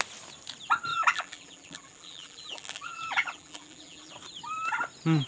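Chickens calling, a short call repeated about every two seconds.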